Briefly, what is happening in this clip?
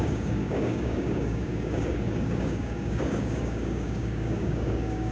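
Inside a Tokyo Metro 16000 series train running between stations.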